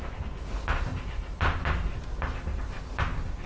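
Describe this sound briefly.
Chalk writing on a blackboard: a string of short, irregular taps and scratches as letters are formed.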